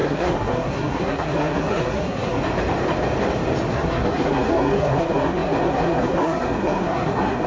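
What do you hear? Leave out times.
R62 New York City Subway train passing close by through a station.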